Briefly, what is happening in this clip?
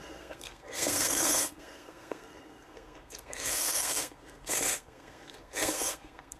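A person slurping thick instant ramen noodles (Ottogi Odongtong-myeon), a series of about seven loud, breathy slurps at irregular gaps.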